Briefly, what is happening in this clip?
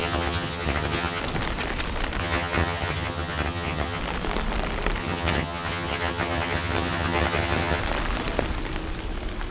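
Rain falling on a wet paved street, a dense patter of drops hitting the ground.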